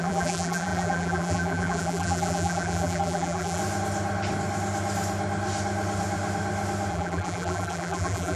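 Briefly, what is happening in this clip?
A steady mechanical hum from kitchen machinery.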